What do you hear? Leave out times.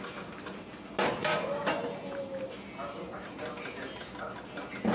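Spoon knocking against a large stainless steel stock pot.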